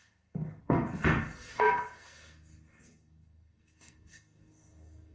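Walnut and cherry boards being flipped over and set down on a workbench: four wooden knocks within about a second, the last the loudest with a brief ring, then faint handling clicks.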